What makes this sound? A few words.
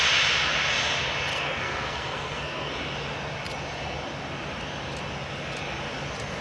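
jet airliner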